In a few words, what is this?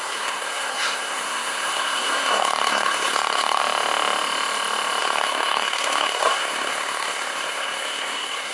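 massage gun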